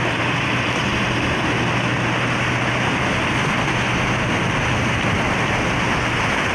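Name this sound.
surf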